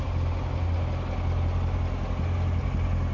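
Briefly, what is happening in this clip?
C7 Corvette's 6.2-litre V8 idling steadily, a low even running sound with no change in revs.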